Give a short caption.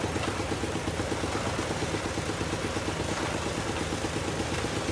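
Engine of a borehole drilling rig running steadily at a constant speed with a fast even pulse, as the rig drills and circulates muddy water through the mud pit.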